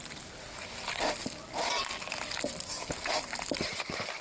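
Gram-flour and rice-flour batter being mixed in a stainless steel bowl, with scattered light clicks and taps against the bowl.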